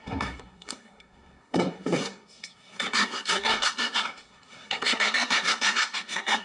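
Farrier's hoof rasp filing a horse's hoof wall: a few separate strokes, then two quick runs of rapid back-and-forth rasping in the second half.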